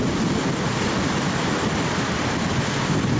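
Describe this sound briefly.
Surf breaking on a beach, mixed with steady wind buffeting the microphone.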